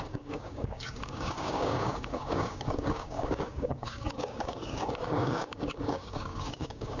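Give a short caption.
Metal spoon scraping thick freezer frost, and crisp, crunching bites and chewing of the powdery frost close to the microphone: a continuous dense crackle with many small clicks.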